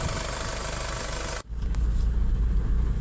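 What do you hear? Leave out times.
Nissan Patrol GU's freshly reconditioned 3.0-litre ZD30 four-cylinder turbo-diesel idling steadily with the bonnet open.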